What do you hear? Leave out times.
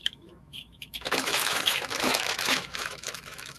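Jewelry being handled.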